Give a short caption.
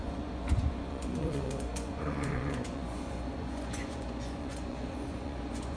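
A small dog's claws clicking and tapping on a laminate floor as it moves about.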